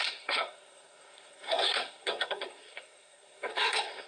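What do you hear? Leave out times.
Wooden workbench's front vise being worked.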